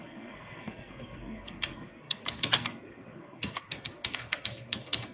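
Typing on a computer keyboard: irregular runs of key clicks, several a second, with short pauses between the runs.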